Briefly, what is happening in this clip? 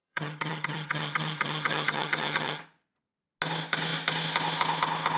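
Diagonal cutting pliers used as a hammer, tapping a thin nail into a small block of wood.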